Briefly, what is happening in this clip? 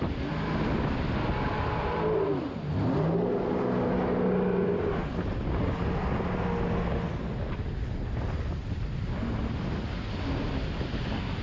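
Jet ski engine running under varying throttle, its pitch rising and falling as the rider speeds up, backs off and turns, with water spray hissing off the hull. Wind buffets the arm-mounted microphone.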